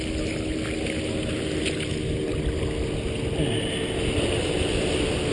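Wind rumbling on the microphone and shallow surf washing over sand, the fizz of the wash swelling through the second half. A steady low hum of a few tones runs under it.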